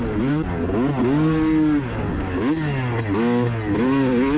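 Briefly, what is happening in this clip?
Honda CR250 two-stroke single-cylinder dirt bike engine being ridden hard, heard on board. The pitch climbs and falls back over and over as the throttle is opened and shut through the gears.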